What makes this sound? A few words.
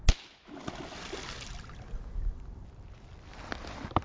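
gunshot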